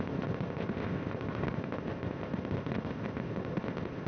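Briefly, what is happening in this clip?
Fireworks display: aerial shells bursting in a dense, unbroken series of bangs, pops and crackles.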